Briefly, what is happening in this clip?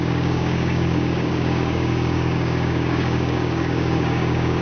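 Miniature ride-on railway locomotive's engine running at a steady speed as the train travels along its track, an even, unchanging drone.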